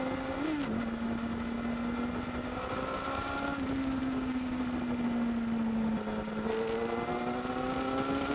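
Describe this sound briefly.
Yamaha YZF-R6 (RJ11) inline-four engine with an SC-Project exhaust, heard from the rider's seat.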